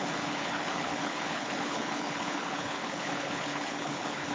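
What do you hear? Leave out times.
Quint fire truck's diesel engine idling steadily.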